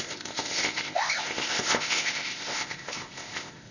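Clear plastic shrink wrap being crinkled and crumpled by hand as it is pulled off a hockey card tin, with a sharp click about two seconds in; the crinkling dies away near the end.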